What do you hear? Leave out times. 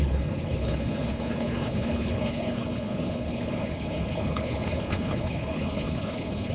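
Cabin sound of a moving coach bus: steady engine and road hum.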